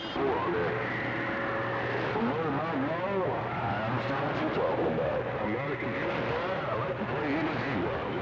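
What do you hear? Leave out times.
CB radio on channel 6 receiving band noise through its speaker: a steady hiss and crackle with several droning heterodyne tones from overlapping carriers, mixed with faint, unintelligible distant voices.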